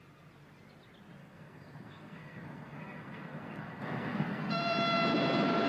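Electric train approaching and passing close by, its rumble growing steadily louder. About four and a half seconds in, its horn sounds one long, steady blast.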